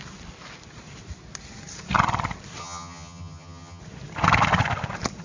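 Dun pony making two short, loud noises, one about two seconds in and a longer one about four and a half seconds in, as it gets up after rolling in the grass.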